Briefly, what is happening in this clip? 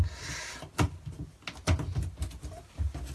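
Rubber door seal of a Miele front-loading washing machine being pressed and worked by hand onto the drum opening: irregular rubbing and handling noise with scattered knocks.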